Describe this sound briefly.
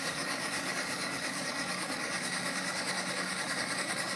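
Small 1940s navy steam engine, an 8 HP unit built to drive a ship's deck-light generator, running with a rapid, even mechanical beat.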